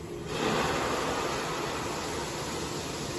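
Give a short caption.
Servo piston filling machine on a lube-oil line running.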